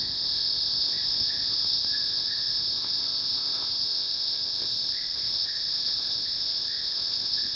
Insects called, Birds call, Cicadas cries, Dog barking
Zoom H2n MS+XY